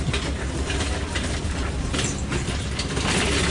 Mott St, New York, NY, USA - A drum being pushed through the streets of Chinatown, Year of the Dog
I'm walking next to a group of performers carrying a Chinese drum and a dragon costume through the streets of Chinatown, NY.
The sounds are coming from the wheels of the drum being pushed.
This group is going to Mott Street to perform and bless the local businesses.
Chinatown, NYC
Zoom H6
16 February 2018